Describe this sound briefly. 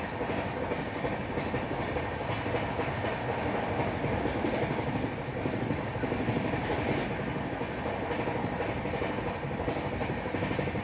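Track sound of an LHB passenger coach running at speed, heard at the open coach door: a steady, dense rush of wheels on rails.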